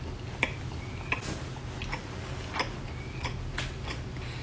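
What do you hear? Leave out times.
Close-up chewing of barbecued meat with the mouth closed: soft wet smacks and a handful of sharp mouth clicks at irregular intervals, over a low steady hum.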